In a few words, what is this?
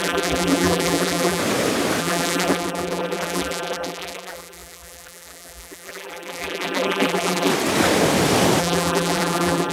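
surf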